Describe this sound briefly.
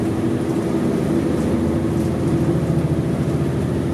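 Isuzu Erga city bus's V8 diesel engine heard from inside the cabin, pulling along with its note rising and falling.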